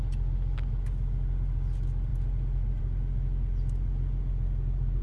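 Car engine running with a steady low rumble, heard from inside the cabin, with a few faint sharp ticks scattered through.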